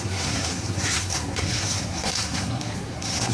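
A hand kneading and mashing raw minced meat (keema) with spice paste in a plastic bowl, working the spices through it: soft squishing with scattered short clicks over a steady low hum.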